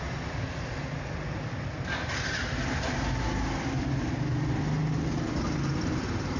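A motor vehicle engine running over steady street traffic noise, getting louder past the middle.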